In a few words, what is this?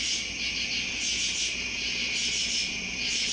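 turntable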